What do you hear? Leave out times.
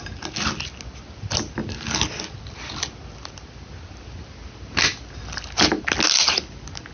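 Hands squishing, stretching and kneading a large mass of glossy slime: irregular sticky clicks, pops and crackles as it is squeezed, folded and pulled apart, coming in clusters.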